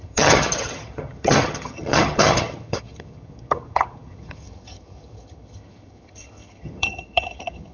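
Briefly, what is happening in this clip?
Steel parts of a CV axle joint clinking and knocking together.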